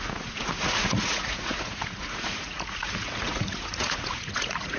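A small, shallow creek trickling, with irregular footsteps crunching through dry leaves. The firmest step comes about a second in.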